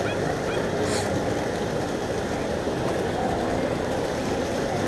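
Steady low rumble of outdoor harbour background noise, with a few faint, short high chirps in the first second.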